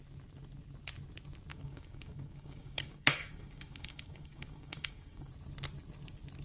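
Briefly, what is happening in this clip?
Campfire crackling: frequent small snaps over a steady low rumble.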